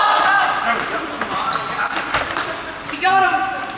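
Children shouting and laughing during a scuffle on a hard floor, with scattered thuds and knocks and a brief high squeak about two seconds in. A child's high-pitched call comes near the end.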